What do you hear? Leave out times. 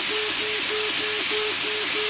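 Duocube 3D printer printing at 150 mm/s: a steady hiss of cooling fans over the singing of the stepper motors.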